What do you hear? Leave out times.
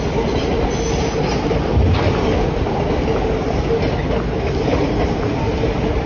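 A train running out of view in the station, a faint steady whine over a low rumble.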